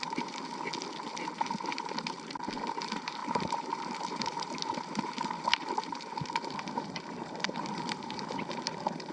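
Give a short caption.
Underwater sound on a coral reef: a constant crackle of small clicks over a steady hum.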